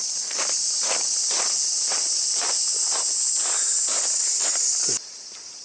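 Loud, steady high-pitched drone of insects in the trees, with footsteps on grass about twice a second. Both cut off suddenly about four and a half seconds in, leaving a much quieter background.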